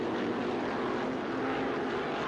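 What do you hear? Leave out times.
Winged sprint cars racing, their V8 engines running hard, several at once, the pitch rising and falling without a break as the cars throttle through the turns and pass by.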